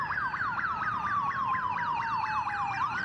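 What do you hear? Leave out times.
Sirens of two Metropolitan Police motorcycles responding.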